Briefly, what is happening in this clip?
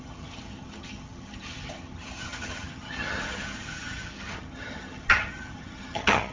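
Wooden chairs and a broom handle being handled and set in place: soft shuffling and rubbing.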